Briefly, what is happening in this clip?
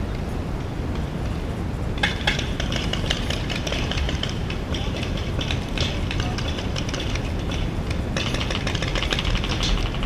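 Paintball markers firing in rapid strings of shots, a fast clatter of pops that comes and goes in bursts, with the odd louder crack.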